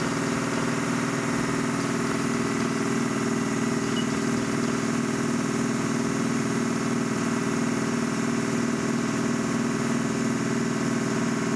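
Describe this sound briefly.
Haas SL-30T CNC lathe running under power: a steady mechanical hum.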